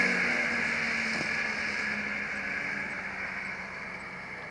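Two-stroke racing snowmobile engines running at speed, fading steadily as the sleds pull away into the distance.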